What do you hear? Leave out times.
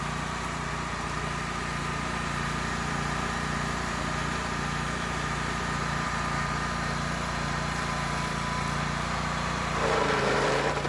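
Rayco RG 1625 stump grinder running steadily while its cutter wheel works a small stump.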